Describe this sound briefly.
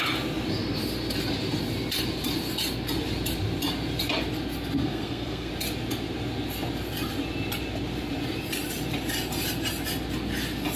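Metal scraper scraping and tapping on the steel cold plate of a rolled ice cream station as frozen ice cream is pushed up into rolls. Scattered sharp clicks and scrapes sit over a steady low hum.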